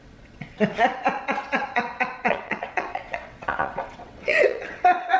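A woman and a girl laughing together in rapid, breathy bursts, starting about half a second in and trailing off near the end.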